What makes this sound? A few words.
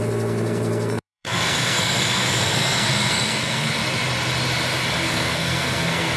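aircraft engine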